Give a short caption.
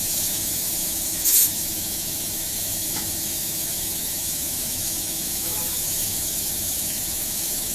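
Cornflour-coated beef pieces deep-frying in hot oil in a steel kadai: a steady sizzle.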